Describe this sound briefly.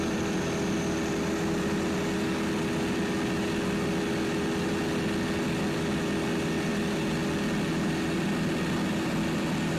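Cabin drone of a 1946 Stinson 108 in flight: its Franklin flat-six engine and propeller running steadily, with a faint high whine over the hum.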